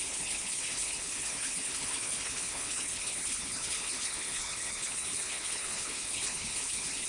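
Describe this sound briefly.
Log band saw at a sawmill running and sawing a rengas hardwood log into boards, a steady loud hiss of the blade through the wood.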